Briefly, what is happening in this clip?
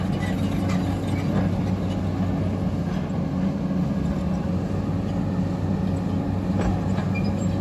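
Heavy diesel engines of a crawler excavator and a Komatsu D85EX bulldozer running under load in a steady drone, with scattered metal clanks and knocks from the working machines.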